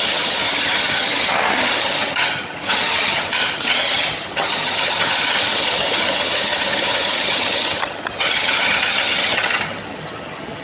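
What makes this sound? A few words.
gear motor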